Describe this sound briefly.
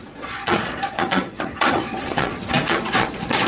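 Hand screwdriver turning out motherboard screws in a steel PC tower case: clusters of clicks, scrapes and small metal rattles come in bursts with short pauses between screws.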